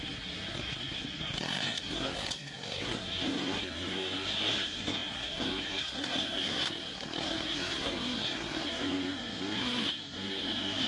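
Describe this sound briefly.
Dirt bike engine revving up and down with the throttle as the bike rides a rough forest single track, with scattered clatter and knocks from the bike over the bumps.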